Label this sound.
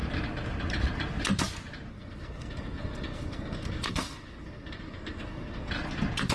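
staple gun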